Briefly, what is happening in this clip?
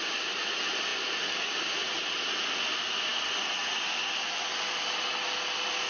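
Corded electric drill spinning a 180-grit sandpaper disc against an engine valve to polish off carbon.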